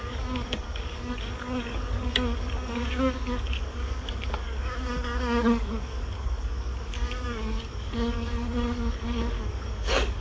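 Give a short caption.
Honeybees buzzing around an open hive, individual bees flying close past so the buzz swells, fades and bends in pitch, over a steady low rumble.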